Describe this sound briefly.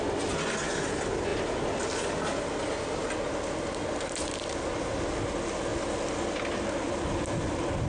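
Jeep Wrangler Rubicon's V6 engine running steadily at low speed as it crawls over a rock, with scattered clicks and crackles from rocks and brush under and against the tyres.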